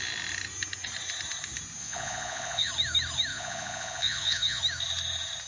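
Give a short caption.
Plastic clicking and rattling of a transforming toy truck's joints as its parts are swung and folded by hand.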